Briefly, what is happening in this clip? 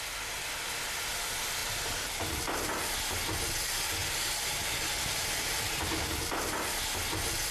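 Tamarind water sizzling and hissing in a hot pan of fried onions, green chillies and spices as it is stirred with a wooden spatula.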